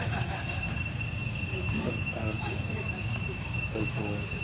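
Insects chirring steadily in the surrounding vegetation, a continuous high-pitched drone made of two even tones.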